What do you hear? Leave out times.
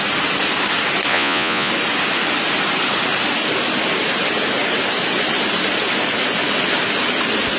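Steady rushing of a stream.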